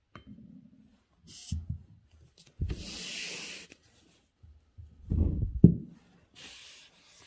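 A sheet of calligraphy paper being slid and handled on a desk: a few spells of rubbing and rustling, with low knocks, the loudest a sharp knock about six seconds in.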